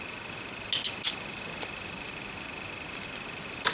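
Light clicks of small plastic and metal RC hub-carrier and axle parts being handled: a few sharp clicks about a second in and a cluster near the end as parts are picked out of a plastic parts tray. A faint steady high-pitched tone lies underneath.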